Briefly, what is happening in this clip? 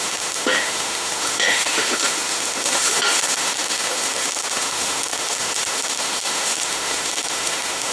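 Small campfire of embers crackling and hissing.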